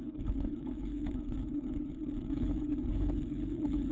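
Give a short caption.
Steady, loud wind and road rumble on a camera riding with a mountain bike along a paved lane.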